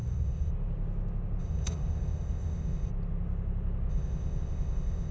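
Steady low engine drone of a high-speed passenger ferry, heard inside its cabin. A single sharp click comes about two seconds in.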